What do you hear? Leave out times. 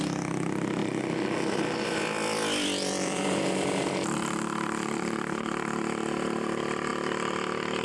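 Classic racing motorcycle engines running on the circuit.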